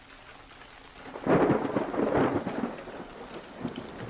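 Steady rain with a roll of thunder that swells about one and a half seconds in and dies away over the next two seconds.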